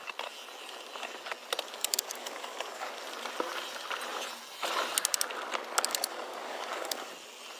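Mountain bike rolling over a rocky dirt trail: tyres crunching on gravel with rattles and sharp clicks, loudest from about four and a half seconds in.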